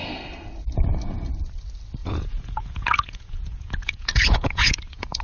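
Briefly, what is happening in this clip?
Muffled underwater sounds of a diver handling an octopus close to the camera: irregular low rumbles and scrapes with scattered sharp clicks.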